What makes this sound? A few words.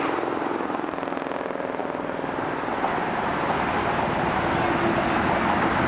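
road traffic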